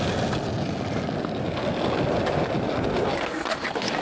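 Skateboard wheels rolling steadily over concrete, with a few sharp clicks near the end.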